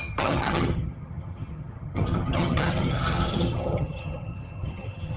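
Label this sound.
machinery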